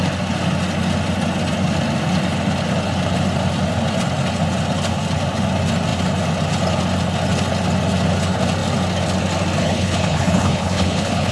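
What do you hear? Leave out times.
Kubota DC-70 combine harvester running steadily as it cuts and threshes rice: a constant low diesel engine tone under an even rush of machine noise, with no change in pace.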